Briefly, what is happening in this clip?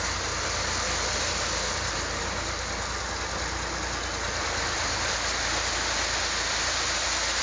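Massey Ferguson tractor's diesel engine running steadily while its tipper trailer dumps a load of sub-base gravel.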